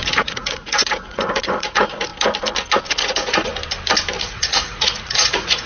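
Hydraulic shop press forcing a front wheel bearing out of a steering knuckle, giving a rapid, irregular run of sharp clicks and ticks under load.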